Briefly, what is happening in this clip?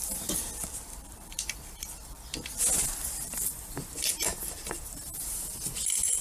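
Scattered light clicks, knocks and rustles of an air rifle being handled and shifted on its bipod across a bench, with a few sharper metallic taps among them.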